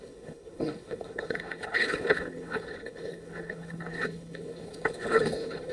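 Close movement noise from a player's gear: irregular scrapes, knocks and rattles, busiest between about one and two and a half seconds in and again near the five-second mark, over a faint steady hum.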